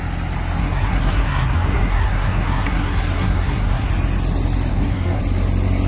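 C8 Corvette Stingray's mid-mounted 6.2-litre V8 running at low speed as the car rolls past, a steady low exhaust note that swells slightly about half a second in. The sound cuts off abruptly near the end.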